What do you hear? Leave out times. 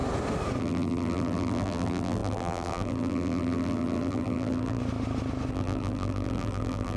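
Yamaha Raptor 700 quad's single-cylinder four-stroke engine running under way.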